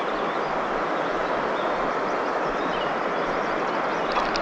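Steady rushing of river water flowing through a shallow channel, an even hiss that never changes, with a few faint clicks near the end.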